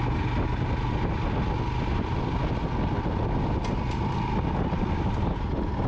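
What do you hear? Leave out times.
Royal Enfield Himalayan's single-cylinder engine running steadily as the motorcycle is ridden slowly over a potholed road.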